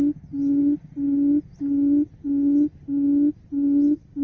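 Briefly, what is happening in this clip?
Buttonquail giving its booming hoot call.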